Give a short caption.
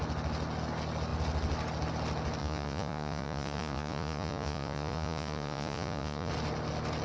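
Tractor engine running steadily under load while driving a haybob that rakes hay into windrows.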